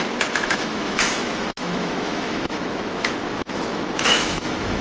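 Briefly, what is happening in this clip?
Plastic toy crossbow gun being handled: clusters of sharp plastic clicks and a few brief rustles over a steady background hiss.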